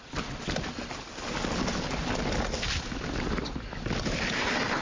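Mountain bike riding down a rough forest trail: wind rushing over the action camera's microphone, with a low rumble and scattered clicks and knocks from the tyres and bike over roots and rocks. It gets louder about one and a half seconds in.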